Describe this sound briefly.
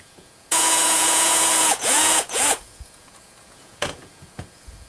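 Cordless drill boring eye sockets into a wooden lure body.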